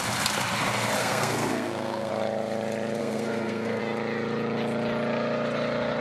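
Subaru Impreza rally car's flat-four engine at speed on gravel, passing close with a rush of tyre and gravel noise. Its note drops in pitch as it goes by, then settles into a steady engine note as it drives away.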